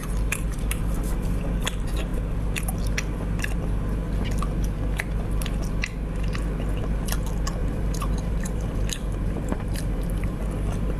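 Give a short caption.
Close-miked eating of braised snails: chewing and biting, with many sharp clicks and cracks as the shells are worked apart by hand.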